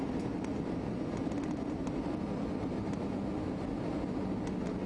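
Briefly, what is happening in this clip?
Jet airliner's engines and rolling rumble heard inside the passenger cabin as the plane moves along a wet runway: a steady loud drone.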